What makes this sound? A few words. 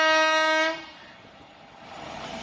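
passenger train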